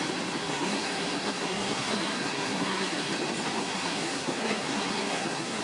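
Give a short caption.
Freight train of covered hopper cars rolling past, with a steady rumble and clatter of steel wheels on rail that keeps up without a break.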